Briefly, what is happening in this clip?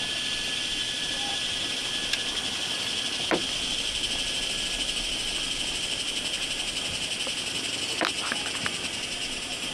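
Steady high insect chorus.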